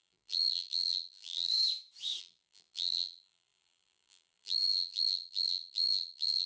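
Steam whistle on a Wilesco D20 model steam engine's boiler, blown in short high-pitched toots by pressing its lever valve, each toot carrying a hiss of steam. Five toots of uneven length, a pause of over a second, then a quick run of about six toots, two or three a second.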